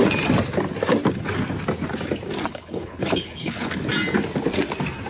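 Hands rummaging through a bin of mixed secondhand goods: plastic containers, packaging, bags and toys rustling and clattering against each other in many short, irregular knocks.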